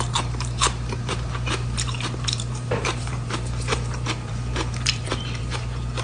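Close-up mouth sounds of a person chewing braised cobia with fatty skin: irregular wet clicks and smacks, a few each second, over a low steady hum.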